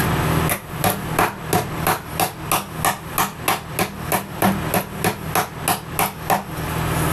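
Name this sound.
hammer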